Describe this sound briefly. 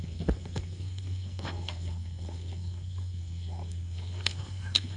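A dog and her puppies moving and eating among dry leaves and twigs: scattered small clicks and rustles, over a steady low hum.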